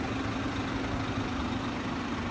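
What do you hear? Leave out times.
Scania G480 truck's six-cylinder diesel engine idling steadily.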